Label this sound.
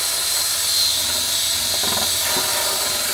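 power drill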